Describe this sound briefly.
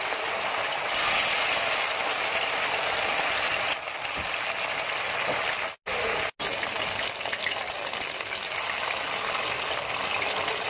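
Cornflour-and-rice-flour-coated chicken 65 pieces deep-frying in hot oil, a loud, steady sizzle.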